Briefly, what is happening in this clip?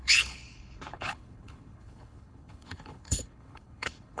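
Metal parts of an SU H1 carburetor being worked by hand and with a screwdriver: scattered light clicks and knocks.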